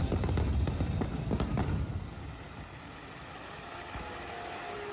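Fireworks exploding in quick succession, a dense run of sharp bangs and crackles. About two seconds in they stop, leaving a quieter background.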